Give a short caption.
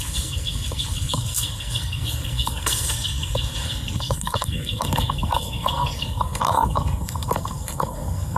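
Outdoor ambience among trees.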